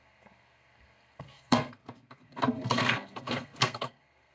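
A quick series of knocks and rustles close to the microphone as things are handled right beside it, starting about one and a half seconds in and stopping about four seconds in.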